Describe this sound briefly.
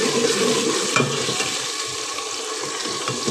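Chopped tomatoes and onions sizzling in hot ghee in an aluminium pot, with a steel ladle stirring and knocking against the pot.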